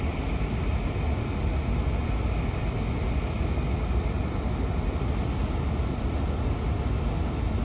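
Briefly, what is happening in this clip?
Running noise of an N700S Shinkansen at speed, heard inside the passenger cabin in a tunnel.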